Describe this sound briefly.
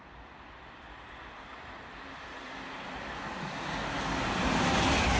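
LNER Class 801 Azuma electric train approaching at high speed.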